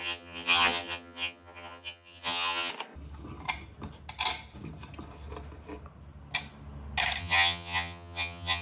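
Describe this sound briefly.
Hand-work noises on a workbench: screws, tools and a plywood box with steel hinges being handled, giving an irregular run of clicks, clacks and knocks. A low steady hum sits under two long stretches.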